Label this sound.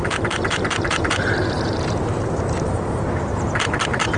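camera shutter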